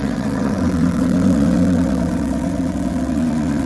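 1996 Honda del Sol's four-cylinder engine idling steadily, heard from over the open engine bay. The car has a new Magnaflow muffler.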